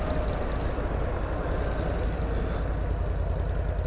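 Harley-Davidson Sportster 883's air-cooled V-twin engine running steadily at low road speed, heard from the rider's seat with wind rushing over the microphone.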